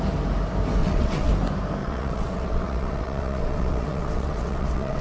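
Metro train running, heard from inside the carriage: a steady low rumble of wheels on rails with a faint steady whine running through it.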